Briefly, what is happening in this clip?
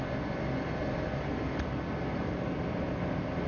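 Steady, loud rumble of an M1 Abrams tank's AGT1500 gas turbine engine, heard from inside the crew compartment.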